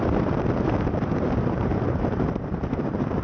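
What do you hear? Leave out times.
Wind buffeting the microphone of a camera mounted on the outside of a moving car, over the steady noise of the car's tyres on the road.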